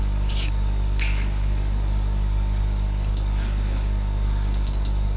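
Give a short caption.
Computer mouse clicking: a handful of short, sharp clicks, several in quick press-and-release pairs. A steady low electrical hum runs underneath.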